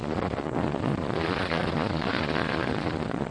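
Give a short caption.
Ski boat under way at speed: a steady rush of engine and water.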